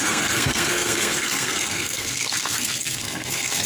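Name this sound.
pouring water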